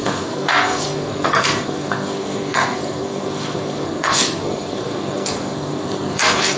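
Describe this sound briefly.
A metal spoon and steel dishes clinking against bowls.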